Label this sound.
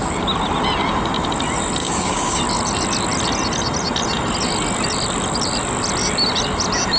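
birds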